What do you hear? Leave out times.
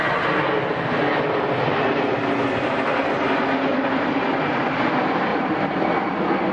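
The four CFM56-5C turbofans of an Airbus A340-300 at climb power just after takeoff: a loud, steady jet roar whose upper hiss dulls gradually as the airliner climbs away.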